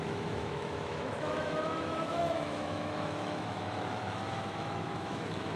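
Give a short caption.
Several race cars and pickups running at once, their engines revving up and down over a steady low rumble of the field.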